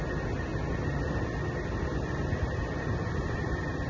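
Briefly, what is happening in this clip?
Trane 8.5-ton commercial package air-conditioning unit running fully loaded, with both compressor stages, the condenser fan and the blower on. It makes a steady mechanical hum and rush of fan noise with a thin, steady high tone.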